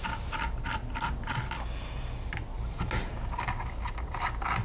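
Small, irregular metal clicks of an Allen key turning in the magwell screws of a Dye Assault Matrix (DAM) paintball marker, about a dozen in all, with one sharper click about three seconds in.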